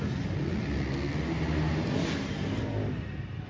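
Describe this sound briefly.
Dirt bike engines revving on an arenacross track, the pitch rising and falling again and again as they accelerate and back off.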